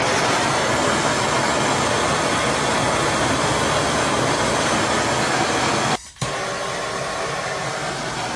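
Handheld gas torch flame hissing steadily as it is played over hanging steel panels to ready them for powder coating. The hiss breaks off for a moment about two-thirds of the way through, then carries on a little quieter.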